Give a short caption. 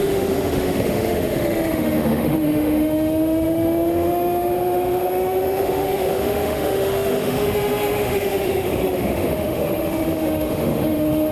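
Charger-class short-track race car's engine running hard at race pace.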